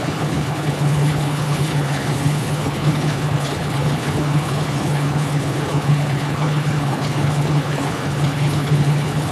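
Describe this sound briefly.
Steady low hum over an even hiss of room tone, with a few faint ticks.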